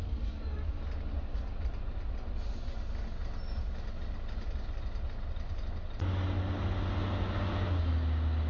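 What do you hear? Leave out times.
A 1996 Scania L113 bus's 11-litre diesel engine heard from inside the cabin, loud, with a deep hum.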